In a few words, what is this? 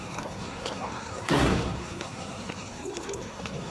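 car door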